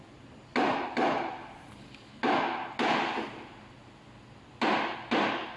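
Espresso machine portafilter being banged against a knock box to empty the spent coffee puck: sharp knocks, mostly in pairs, seven loud ones in all, each dying away quickly in the room.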